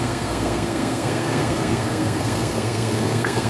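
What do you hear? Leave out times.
Steady hiss from a gas stove with fish frying in oil in a pan, the lit burners running underneath.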